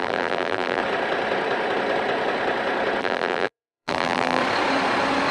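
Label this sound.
engine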